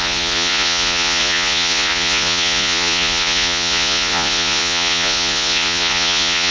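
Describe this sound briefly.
Breaded chicken breast pieces deep-frying in very hot oil, a steady sizzle with light crackling. Faint clicks and scrapes come from the utensil as the pieces are turned.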